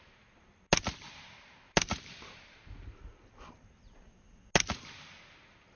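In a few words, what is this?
rifle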